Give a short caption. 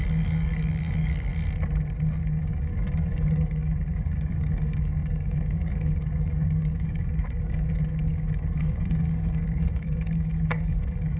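Steady low rumble of wind and tyre noise on a camera moving along a paved path.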